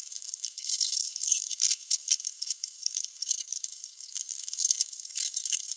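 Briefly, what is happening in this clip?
Newspaper rustling and crackling, with many light clicks and knocks as wooden frame rails and bar clamps are handled and the clamps are closed on a glued-up frame.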